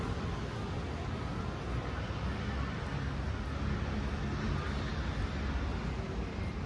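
Steady city street noise from traffic passing on the road.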